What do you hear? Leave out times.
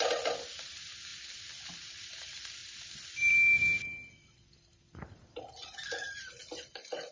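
Chopped green onion, parsley and garlic sizzling in hot oil in a nonstick frying pan while a wooden spatula stirs and scrapes them.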